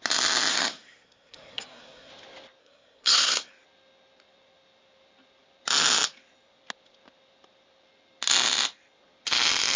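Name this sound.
welder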